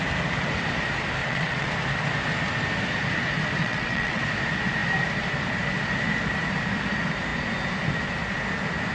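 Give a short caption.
Model freight train running on the layout: a steady rumble of wheels on track with a constant high whine.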